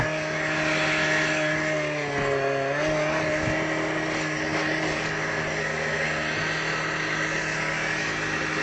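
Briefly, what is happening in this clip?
A small engine running steadily with a constant low hum.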